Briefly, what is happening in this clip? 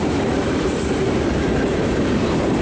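Freight train of covered hopper cars rolling past at trackside: a steady, loud rumble and clatter of steel wheels on rail.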